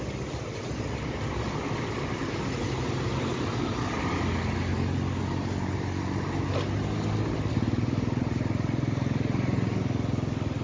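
Road traffic: motorcycle and car engines passing on a wide street, with an engine drone that grows louder from about three and a half seconds in.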